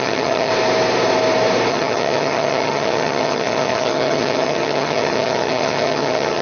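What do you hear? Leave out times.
Cloudray 50-watt fiber laser engraving through a computer chip: a steady mid-pitched whine over a fan-like hiss from the fume exhaust, starting suddenly as the job begins.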